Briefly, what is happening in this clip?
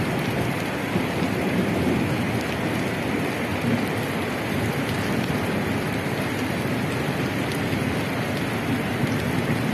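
Steady heavy rain falling on wet pavement and rooftops, an even hiss of drops and splashing.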